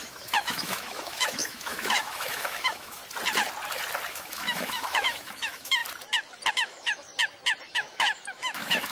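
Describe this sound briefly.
American coots calling: a dense run of short, repeated calls, the aggressive calls given in fights.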